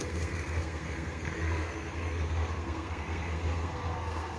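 Portable drum concrete mixer running steadily, a low pulsing hum.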